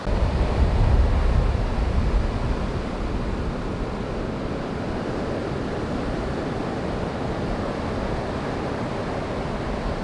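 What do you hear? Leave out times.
Ocean surf breaking and washing up a beach: a steady rush of waves.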